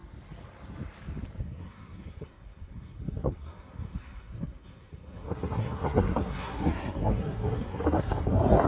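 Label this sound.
wind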